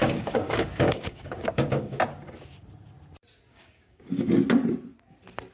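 Hand tool clicking and scraping at a washing machine wash motor's mounting screw: a quick run of knocks for about two and a half seconds. A single dull thump comes about four seconds in.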